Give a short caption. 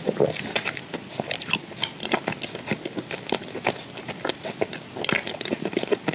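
Close-up crunchy chewing of a mouthful of dry edible clay.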